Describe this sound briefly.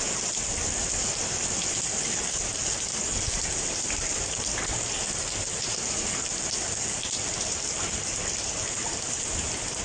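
Light rain falling on wet stone paving: a faint steady hiss with scattered ticks of single drops.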